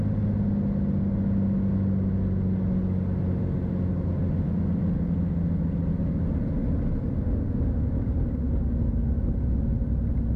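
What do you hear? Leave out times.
Beechcraft Bonanza's piston engine and propeller droning in the cockpit through the landing.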